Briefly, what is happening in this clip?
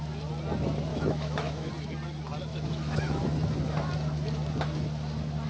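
A steady engine drone running without change, with a crowd talking and calling over it.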